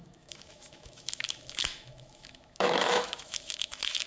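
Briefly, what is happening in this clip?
Handling clicks and plastic snaps from a Parkside PKGA 20-Li C2 cordless combination tool as its multi-sander head is fitted.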